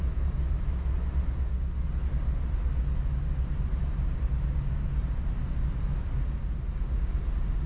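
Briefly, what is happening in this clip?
Steady low drone of a large ferry's engines and machinery heard from inside the ship, unchanging throughout.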